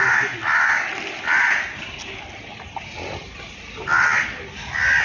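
A crow cawing five times: three caws in the first two seconds, then two more near the end.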